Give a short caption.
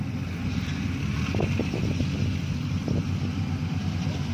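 Yanmar AW82V combine harvester's diesel engine running steadily as it cuts rice.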